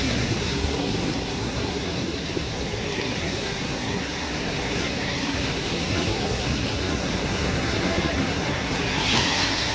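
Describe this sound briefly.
Ocean surf breaking and washing up a sandy beach, a steady rush of waves with wind on the microphone.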